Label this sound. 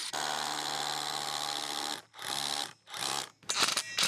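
cordless drill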